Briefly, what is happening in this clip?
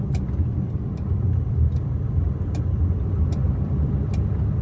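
Truck's diesel engine running steadily at low speed during slow manoeuvring.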